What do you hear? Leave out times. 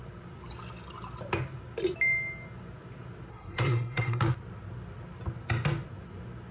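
A drinking glass and a ceramic plate knocking and clinking as they are set down on a wooden tray: several sharp knocks in small clusters. One clink rings briefly.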